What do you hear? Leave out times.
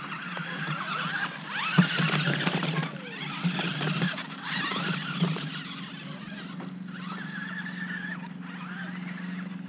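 Small electric RC car (P810, 1:18 scale, 4WD) driving, its motor and gears whining and rising and falling in pitch as it speeds up and slows, with its tyres rustling through dry pine needles.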